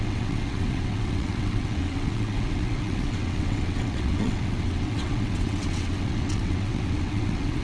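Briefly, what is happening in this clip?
Steady cabin noise inside a Boeing 787 Dreamliner on the ground, a low engine hum under an even rush of air, with a couple of faint clicks.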